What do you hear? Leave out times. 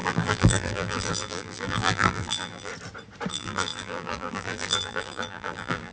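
Giant schnauzer panting while being rubbed and handled, with her fur rustling and scuffing against hands close to the microphone.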